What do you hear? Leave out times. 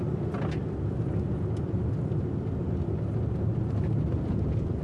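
Steady rumble of a car driving, heard from inside the cabin.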